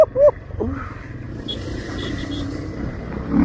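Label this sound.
laughter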